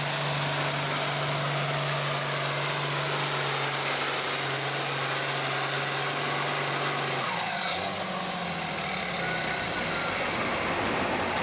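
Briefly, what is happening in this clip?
An International Harvester Farmall 1206 Turbo's turbocharged six-cylinder diesel pulls a weight-transfer sled under full load.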